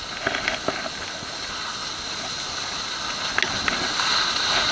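Skis in a snowplough sliding and scraping over packed snow, a steady hiss that grows louder near the end, with a single sharp click about three and a half seconds in.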